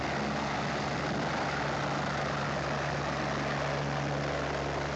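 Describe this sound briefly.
Helicopter's turbine engines and main rotor at take-off power as it lifts off the helipad and climbs away: a steady hum under a loud rushing of rotor wash.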